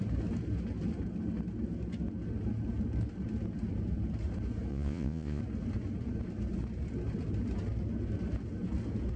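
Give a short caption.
Cabin noise of an Airbus A330 taxiing, heard from a window seat: a steady low rumble from the Rolls-Royce Trent 700 engines at taxi power, with no rise in thrust.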